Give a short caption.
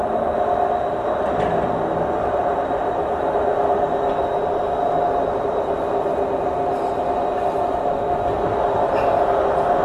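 Singapore MRT train running, heard from inside the carriage: a steady drone of motors and wheels on the rails, with a few faint clicks now and then.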